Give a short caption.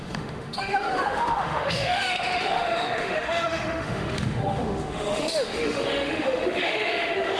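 Voices of players and spectators calling out during a basketball game in a large gym, overlapping throughout, with a basketball bouncing on the hardwood floor now and then.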